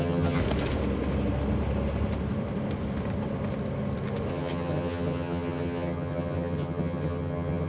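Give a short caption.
Caterpillar C13 diesel engine of an MCI D4500CL coach heard from on board.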